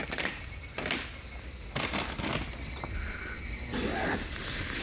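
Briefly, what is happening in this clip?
A steady high-pitched drone of summer insects.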